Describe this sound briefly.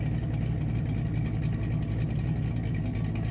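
Small-block Chevy V8 running steadily on an engine dyno.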